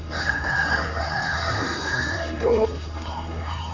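A rooster crows once, one long call of about two seconds. A short meow follows, then a few thin kitten mews near the end.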